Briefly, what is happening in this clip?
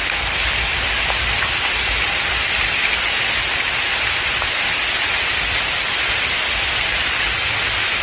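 Steady hiss of rain with occasional single drip taps.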